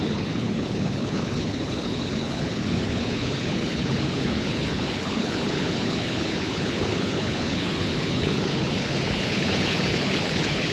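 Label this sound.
ambient noise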